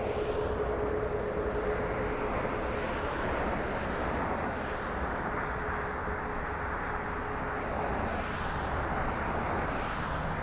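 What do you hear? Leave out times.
Airbus A320neo (A320-251N) with CFM LEAP-1A engines landing: a steady rush of jet noise as it touches down and rolls out along the runway.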